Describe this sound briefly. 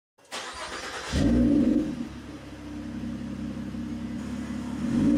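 Ford Fusion's 3.5-litre Cyclone V6, breathing through a Vibrant resonator and Thrush welded mufflers, is started up. It cranks briefly, catches with a loud flare, and settles to idle.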